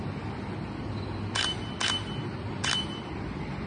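Three camera shutter clicks while people pose for a photo, the first two about half a second apart and the third almost a second later.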